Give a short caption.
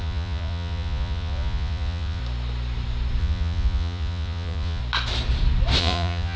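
A steady low electrical hum on the broadcast audio.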